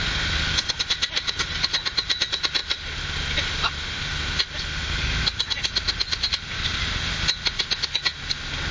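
Kubota tractor's diesel engine running steadily, with three runs of rapid, even ticking, about ten a second.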